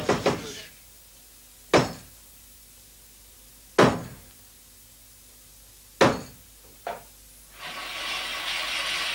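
Three loud, evenly spaced knocks on a wooden stage floor, about two seconds apart, with a fainter fourth knock soon after: the traditional knocks that signal a theatre show is about to begin. A soft, rising murmur of sound follows near the end.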